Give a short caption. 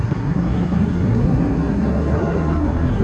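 Engine and road noise from a vehicle moving through city traffic, with wind buffeting the microphone.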